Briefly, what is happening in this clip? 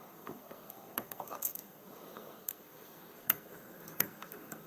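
Small 3D-printed plastic support material and raft being broken and picked off a printed part by hand: scattered faint clicks and snaps.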